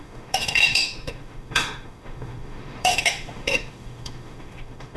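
A metal spoon clinking and scraping against a glass canning jar and a glass baking dish while marinara sauce is scooped and spread. The clinks are sharp and ringing and come in a few small clusters: about half a second in, near two seconds, and around three seconds.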